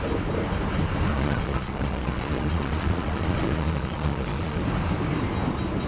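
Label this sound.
freight train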